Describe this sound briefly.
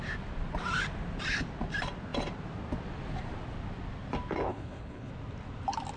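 Stainless steel vacuum flask being unscrewed, with a few short scrapes and clicks from the lid.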